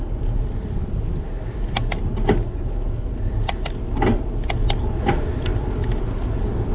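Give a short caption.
Wind rumbling on a bicycle-mounted action camera's microphone while riding on asphalt.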